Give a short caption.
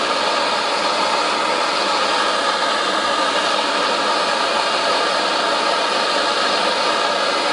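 Hand-held gas torch burning with a steady hiss as its flame heats brass parts to brazing temperature.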